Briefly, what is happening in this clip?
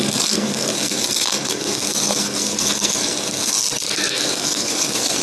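Bubble wrap and plastic wrapping crinkling and crackling as it is handled and pulled off a paperback comic, with sharp clicks now and then.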